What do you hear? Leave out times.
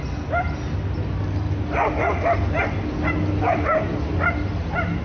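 St. Bernard dog barking in short repeated calls that come in bunches.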